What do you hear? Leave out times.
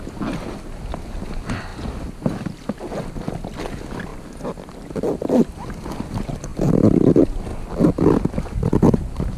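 Water splashing and lapping around a kayak with wind on the microphone, coming in several louder, irregular surges.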